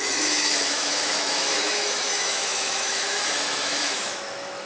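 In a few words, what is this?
track saw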